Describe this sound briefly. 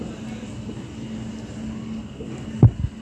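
Marker writing on a whiteboard, faint under a steady low electrical hum.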